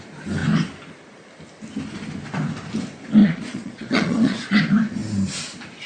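Pet dogs making a series of short vocal sounds, several in a row with gaps between them, the loudest a little past halfway.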